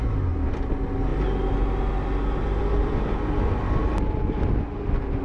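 BMW F700GS motorcycle's parallel-twin engine running at a steady cruise, under a dense low rumble of wind and road noise on the helmet microphone.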